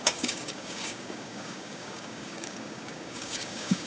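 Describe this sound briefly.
Scattered small clicks and taps of plastic being handled: a car radio faceplate and its ribbon cable turned and fitted in the hands, over a steady low background hum.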